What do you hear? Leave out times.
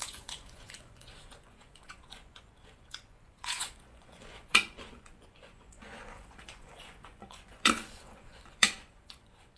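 Close-up chewing and crunching of crisp raw food, green papaya salad and lettuce.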